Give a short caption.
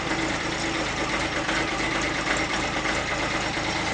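Kubota diesel tractor engine running steadily at idle just after a cold start at about 16 degrees, having caught after another try on the glow plug.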